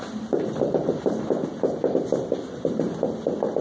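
A quick, uneven run of light taps, about six a second, beginning about half a second in.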